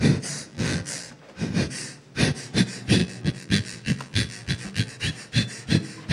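A woman panting hard into a handheld microphone held close to her mouth: short gasping breaths, spaced out at first, then quickening to about three a second.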